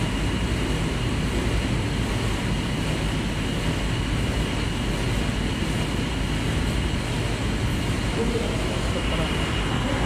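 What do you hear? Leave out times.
Steady background drone of a large indoor shopping hall, typical of its ventilation and air conditioning, with a faint high steady whine and faint distant voices.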